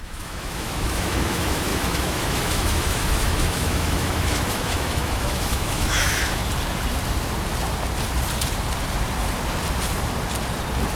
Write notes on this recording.
Das dumpfe Hintergrundgeräusch der vielbefahrenen Pfingstweidstrasse kämpft gegen die Windgeräusche, die durch die farbigen Bänder der Installation von Potrc / Pfannes / Hartenberg streichen: Poesie gegen Alltag. In der Brachenlandschaft haben sich aber auch andere niedergelassen: Spatzen, Krähen, Singvögel. Marjetica Potrc/Eva Pfannes, Sylvain Hartenberg (Ooze) (The Public Space Society, 2012)